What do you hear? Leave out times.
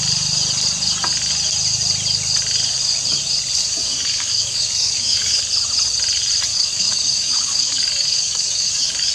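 Night insects chirring in a steady, high, finely pulsing drone.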